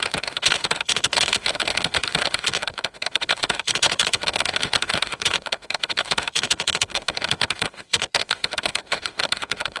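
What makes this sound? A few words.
tapping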